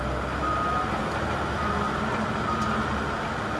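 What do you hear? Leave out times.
Tractor engine running steadily and changing pitch as it pushes a V-plow blade through snow.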